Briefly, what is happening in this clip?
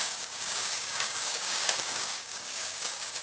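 Kitchen knife chopping on a plastic cutting board: scattered sharp knocks.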